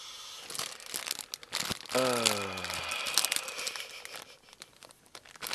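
Plastic packaging and bubble wrap crinkling and rustling as it is handled and pulled open. About one and a half seconds in, a short voice sound slides down in pitch.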